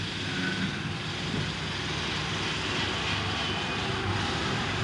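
A steady low hum and rumble of running machinery in the background, unchanging throughout, with no distinct knocks or clicks.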